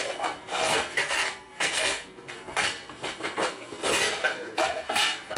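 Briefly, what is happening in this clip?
Metal kitchen utensil clattering and scraping against cookware in many quick, irregular strokes, as when stirring pancake batter or working a pancake in the pan.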